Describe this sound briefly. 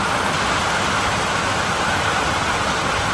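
Steady rain falling, an even hiss, with a few sharp clicks now and then.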